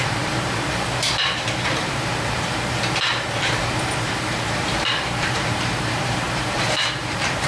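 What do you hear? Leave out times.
Hand-lever deep-throat sheet-metal shrinker-stretcher working a curved metal repair panel.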